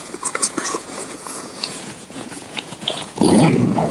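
A small dog sniffing and snuffling close to the microphone: faint clicks and snuffles, then a louder, rustling snuffle near the end.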